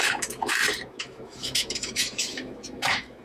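Paper butter wrappers rustling and crinkling as sticks of butter are unwrapped and dropped into a stand mixer's steel bowl, in short bursts of handling noise, with one sharper knock near the end.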